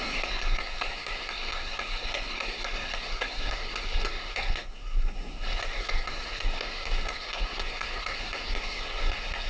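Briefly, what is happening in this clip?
Motorized Nerf ball blaster firing in repeated bursts.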